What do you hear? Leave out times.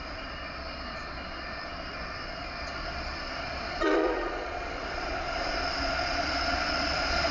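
Approaching diesel freight train sounding its horn.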